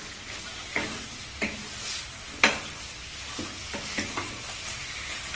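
Wooden spatula stirring chunks of pork in a non-stick wok, scraping and knocking against the pan about eight times, over a steady sizzle. The pork is cooking without oil in its own released water and fat.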